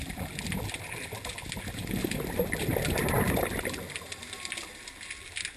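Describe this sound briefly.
Scuba diver breathing through a regulator underwater: a short faint hiss of inhalation.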